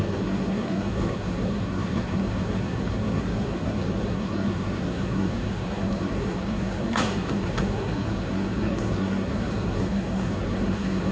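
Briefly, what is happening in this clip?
Steady mechanical hum of an electric motor or fan.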